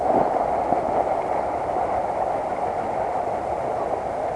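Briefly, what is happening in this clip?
Steady rush of a small river running over stones close by.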